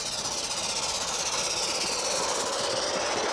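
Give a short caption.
A Gauge 1 live steam train of tank cars running past close by, a rapid rattling clatter of wheels on the rails with a hiss of steam.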